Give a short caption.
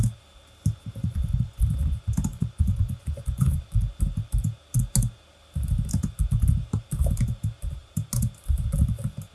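Computer keyboard typing in quick runs of keystrokes, broken by short pauses.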